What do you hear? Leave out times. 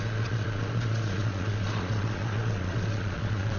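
Steady low hum over an even hiss of outdoor background noise, with a few faint clicks.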